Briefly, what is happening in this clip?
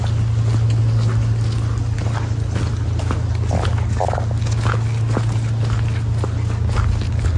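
Footsteps walking on a soft dirt and leaf-covered path, many small irregular steps. A steady low hum runs underneath.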